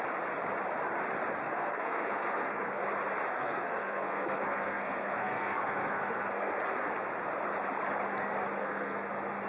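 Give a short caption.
Steady rushing and splashing of floodwater churned by a bicycle being ridden through a flooded street, with some wind on the microphone.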